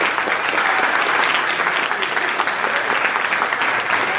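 Crowd of party supporters applauding steadily, with a few voices cheering.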